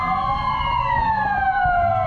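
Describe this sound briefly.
Several emergency-vehicle sirens wailing at once, their rising and falling tones overlapping out of step, over the low rumble of a motorcycle engine and road noise.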